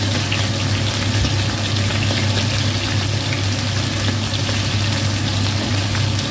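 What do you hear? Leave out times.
Chicken pieces frying in hot oil in a wide pan, a steady sizzle, with a few sharp ticks scattered through it.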